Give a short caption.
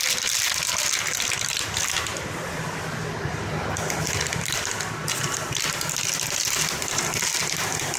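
Thin clear plastic packaging bags crinkling as the packed accessories are picked up and handled.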